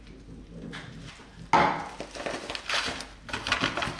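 Rolled oats pouring from a plastic bag into a plastic measuring cup: a dry rattling rush that starts suddenly about two seconds in, breaks off briefly, then resumes, with the bag crinkling.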